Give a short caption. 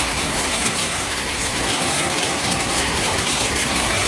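Steady rain falling onto shallow standing water among reeds and grass: an even, unbroken sound of drops striking the water surface.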